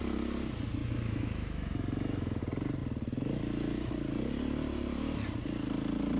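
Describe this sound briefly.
A motor vehicle's engine running continuously, its revs rising and falling several times.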